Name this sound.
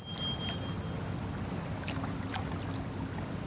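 ding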